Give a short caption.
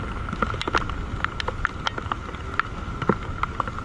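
Wind buffeting the microphone of a camera on a parasail harness in flight, with a steady high whistle and irregular crackling clicks all through.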